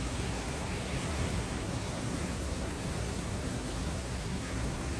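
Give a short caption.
Murchison Falls, where the Nile plunges through a narrow rock gorge: a loud, steady rush of falling water, with no breaks.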